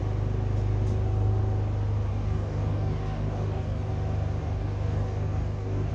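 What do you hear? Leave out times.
Alexander Dennis Enviro200 single-deck bus's diesel engine heard from inside the saloon, idling steadily.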